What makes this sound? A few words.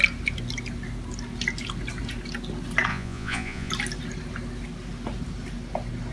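water drips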